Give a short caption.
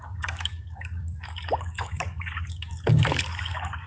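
Hand paddle strokes in sea water beside a small outrigger boat: irregular splashes, sloshes and drips.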